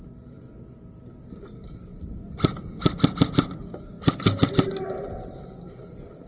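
Airsoft gun firing. A single shot comes about two and a half seconds in, then quick strings of four or five shots, about six or seven a second: two strings close together and another near the end.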